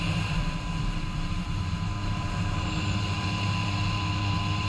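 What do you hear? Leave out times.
Kawasaki Ultra 150 jet ski's two-stroke engine running steadily at a slow cruise.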